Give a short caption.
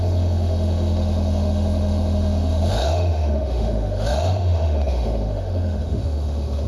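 Toyota MR2's swapped gen-4 3S-GTE turbocharged four-cylinder running at a steady idle through a cat-back exhaust.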